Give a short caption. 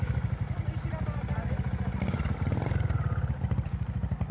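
A Vertigo 125 cc two-stroke trials motorcycle running at low revs with a few sharp throttle blips as it is ridden through slow, tight turns.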